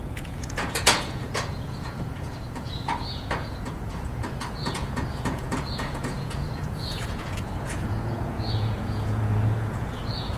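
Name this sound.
grill panels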